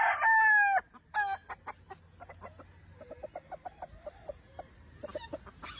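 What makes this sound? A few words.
rooster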